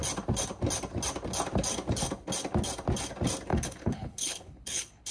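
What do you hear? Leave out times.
Hand ratchet wrench clicking as the 16 mm top bolt of a Jeep Grand Cherokee's rear strut is turned. A few scattered clicks come first.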